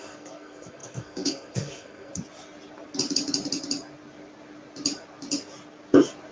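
Computer mouse and keyboard clicking at a desk: scattered single clicks, a quick run of clicks about halfway through, and the loudest click near the end, over a faint steady hum.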